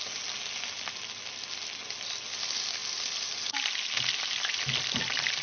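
Inobuta pork belly blocks searing in hot oil in a frying pan over high heat: a loud, steady sizzle that starts about a third of half a second in as a slab goes into the pan. A few dull knocks sound near the end.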